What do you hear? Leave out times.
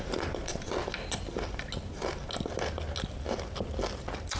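Close-miked crunching and chewing of a crisp lettuce wrap filled with Wai Wai instant-noodle chaat.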